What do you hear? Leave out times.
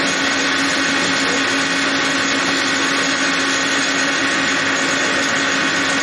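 Gear-head metal lathe running at a steady speed, with a steady gear whine over the drive noise, while the turning tool cuts a metal part held close to the chuck.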